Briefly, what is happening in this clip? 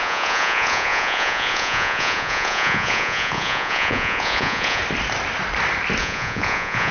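Audience in a concert hall applauding steadily.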